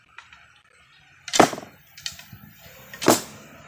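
Two sharp bowstring shots from a traditional bow, arrows loosed in quick succession, about a second and a half apart, with fainter clicks in between.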